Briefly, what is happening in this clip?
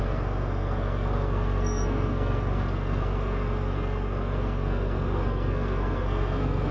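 John Deere 550H crawler dozer's diesel engine running steadily as the machine is driven.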